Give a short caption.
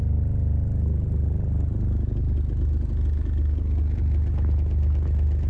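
Loud, steady low bass test tones from a car audio system of seven subwoofers (four 12-inch, two 15-inch and an 18-inch) filling the car's cabin.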